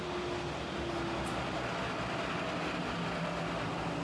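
Cabin running noise of a Kawasaki–CRRC Qingdao Sifang CT251 metro train: a steady rumble of wheels on rail with faint motor tones. A lower hum comes in about three seconds in.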